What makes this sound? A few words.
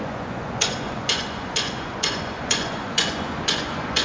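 hammer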